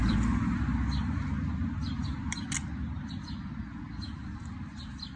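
A low rushing noise outdoors, loudest at the start and fading away over several seconds, with faint high chirps throughout and two light clicks about two and a half seconds in.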